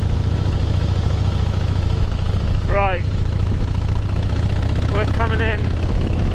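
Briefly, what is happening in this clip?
Harley-Davidson Heritage Softail's V-twin engine running steadily while cruising down the highway, with wind noise on the microphone.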